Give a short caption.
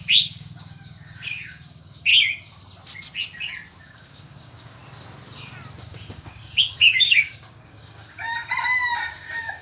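Caged red-whiskered bulbul of Burmese stock singing.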